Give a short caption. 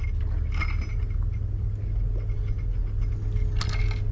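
Light metallic jingling and clinking in several spells, with short ringing notes, over a steady low hum.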